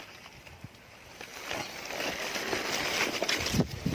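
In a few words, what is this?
rustling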